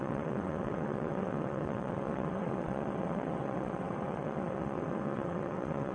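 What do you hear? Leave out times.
Paramotor trike's engine and propeller running steadily in cruising flight: an even drone with a constant hum, heard thin and muffled through a Bluetooth headset microphone.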